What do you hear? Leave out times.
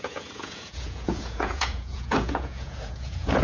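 Impact gun backing out T40 Torx screws in short runs, among clicks and knocks of the tool and screws being handled.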